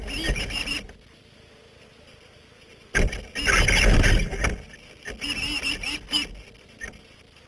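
Electric motor and drivetrain of a Traxxas Slash RC short-course truck whining in three short bursts, the pitch wavering as the throttle is blipped.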